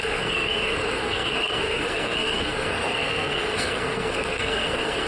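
Chorus of spring peepers: many short, rising peeps overlapping without a break.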